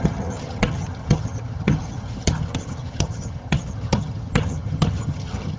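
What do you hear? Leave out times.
Chalk on a blackboard, making short, quick hatch strokes: about fifteen sharp taps and scrapes spread irregularly, fairly faint.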